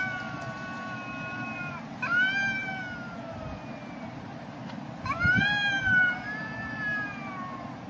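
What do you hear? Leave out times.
Cats yowling at each other in a fight.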